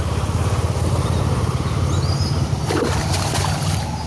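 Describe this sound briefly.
Shallow stream water sloshing and splashing as hands work a cast net in it.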